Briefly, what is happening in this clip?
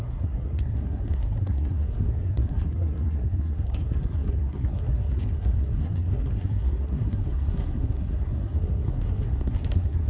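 Steady low rumble of a car driving at a constant speed, heard from inside the cabin: tyre and engine noise on the road.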